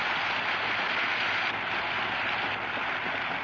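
Studio audience applauding: a dense, steady clatter of many hands clapping that eases a little about one and a half seconds in.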